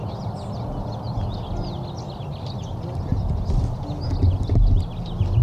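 Many birds chirping, short overlapping calls in quick succession, over a low rumble, with the thuds of footsteps on grass growing louder from about three seconds in.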